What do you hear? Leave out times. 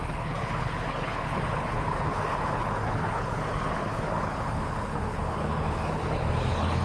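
A steady low mechanical hum.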